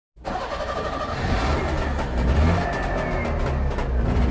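A car engine running and revving, cutting in suddenly about half a second in and staying loud, with crackles in the exhaust note.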